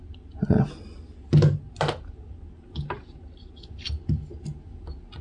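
Small metal clicks and knocks from handling a Best SFIC lock core and setting it into a metal gutting block to take it apart. A few sharp clicks come in the first two seconds, then lighter ticks.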